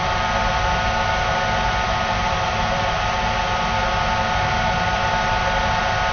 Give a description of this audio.
the resonance inside a window frame at the base of a mountain watchtower which also provided power to a ski-lift